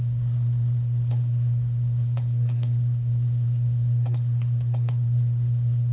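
Scattered clicks of a computer mouse and keyboard, about nine, some in quick pairs, as a spreadsheet is formatted. A steady low electrical hum runs under them and is the loudest sound.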